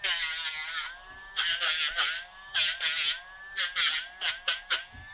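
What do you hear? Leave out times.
Rotary nail grinder whining as it sands a dog's toenails. Its pitch dips and a rasping grind sounds each time the sanding drum is pressed to a nail, several touches in quick runs.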